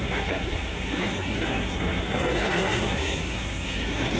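Volvo EC300D crawler excavator's diesel engine running steadily, with irregular clattering of broken masonry and rubble during demolition.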